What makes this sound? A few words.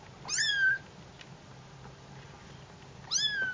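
kitten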